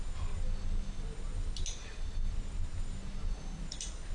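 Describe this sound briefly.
Computer mouse clicks, about nine of them at uneven intervals, over a low steady hum.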